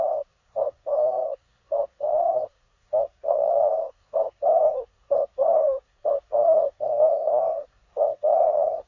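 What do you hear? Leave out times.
Spotted dove cooing.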